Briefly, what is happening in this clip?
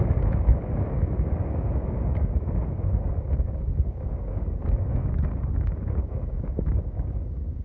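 Wind buffeting the phone's microphone.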